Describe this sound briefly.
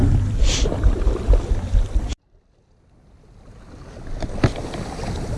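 Wind buffeting the microphone over sea wash, with small ticks from a spinning reel being wound.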